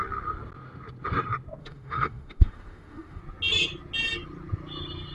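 TVS Metro Plus 110cc motorcycle riding along a road, its engine and the wind a low steady hum, running on the last fuel in the carburettor with the tank line shut. A vehicle horn honks twice briefly about three and a half seconds in and sounds again for longer near the end. A sharp click comes about two and a half seconds in.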